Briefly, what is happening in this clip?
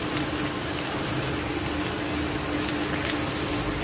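Hot oil in a steel karahi sizzling and crackling steadily as handfuls of mixed-vegetable pakora batter are deep-fried, with more batter being dropped in. A faint steady hum runs underneath.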